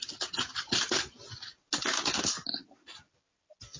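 Typing on a computer keyboard: two quick flurries of keystrokes, the second starting about two seconds in.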